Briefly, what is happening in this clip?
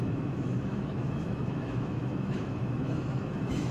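New York City subway 4 train running at speed through a tunnel, heard from inside the car: a steady loud rumble of wheels on rails with a faint high wheel squeal over it.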